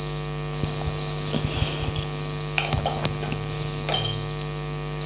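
Steady background hum with a high-pitched buzzing tone that breaks off briefly several times. Over it come a few faint clicks and knocks as the dropper and plastic beaker are set down on the table.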